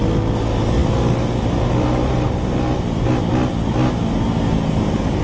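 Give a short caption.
Four-stroke dirt bike engine running on a trail, its pitch rising and falling with the throttle.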